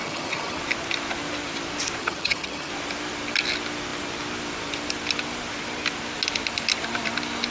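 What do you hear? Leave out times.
A socket ratchet clicking in short, irregular runs while it works bolts in the engine bay, with scattered sharp metal tool clicks.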